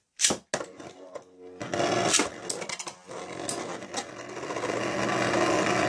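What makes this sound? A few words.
spinning top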